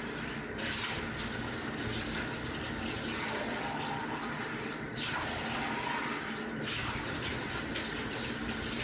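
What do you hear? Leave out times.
Water running from a bathtub tap and splashing in the tub as a dog is rinsed.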